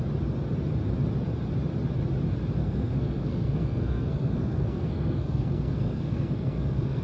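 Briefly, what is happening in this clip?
Steady cabin noise of an Embraer E170 airliner in flight: a low rumble of airflow and its GE CF34 turbofan engines.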